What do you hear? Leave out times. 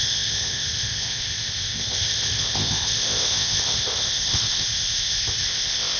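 Steady, shrill insect chorus over a low rumble.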